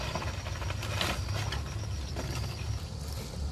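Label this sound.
rustling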